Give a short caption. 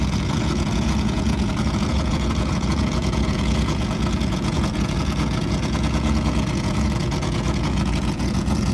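Ford GT40's V8 engine idling steadily, with a loud, even, low exhaust note.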